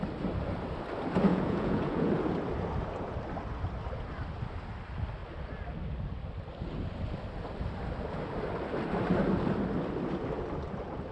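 Sea waves breaking and washing against the big stones of a rocky breakwater, in two surges: one about a second in, another around eight and a half seconds in. Under them runs a steady low rumble of wind on the microphone.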